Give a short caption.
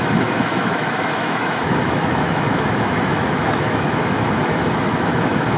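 Steady road traffic noise.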